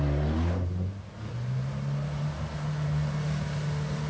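Off-road 4x4's engine revving hard as it ploughs into a mud hole. The engine note rises and falls near the start, then holds steady at high revs while mud and water splash and spray around the vehicle.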